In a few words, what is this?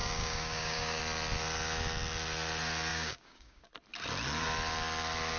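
power tool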